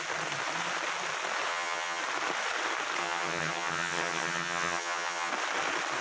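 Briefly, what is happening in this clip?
Heavy rain falling onto a flooded street, a steady hiss of drops hitting standing water.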